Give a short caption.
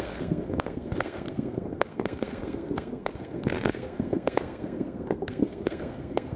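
Many aerial fireworks going off at once.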